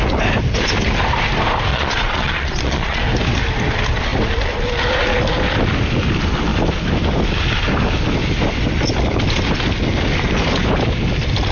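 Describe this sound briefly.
Wind rushing over the action camera's microphone as a mountain bike descends a dry dirt singletrack, with tyre noise on the dirt and the bike knocking and rattling over bumps.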